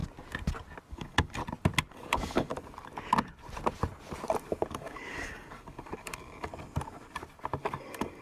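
Plastic clicks, taps and knocks, many and irregular, as wiring connectors are worked into the back of a car door trim panel's switch unit and the panel is handled.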